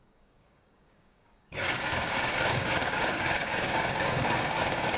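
Sewing machine running steadily while stitching a seam through cloth. It starts abruptly about two seconds in and stops at the end.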